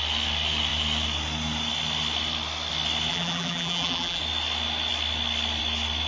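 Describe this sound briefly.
A handheld power sanding tool running steadily against a car's steel body panel with a high whine, abrading old paint and surface rust down toward bare metal. A steady low hum runs underneath.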